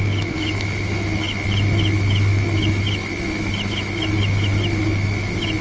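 Night ambience of insects: a steady high trill with short chirps in pairs repeating over it, and a low hum underneath that swells and fades.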